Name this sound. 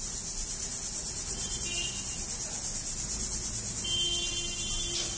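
hiss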